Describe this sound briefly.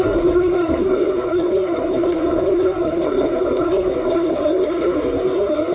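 Heng Long King Tiger RC tank running, a steady pitched electric-mechanical hum from its motors and sound unit as it drives off.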